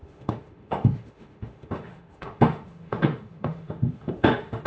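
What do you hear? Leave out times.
Wooden rolling pin rolling out pastry dough on a metal worktop: irregular short knocks and thuds as the pin and the lifted, turned dough strike the counter.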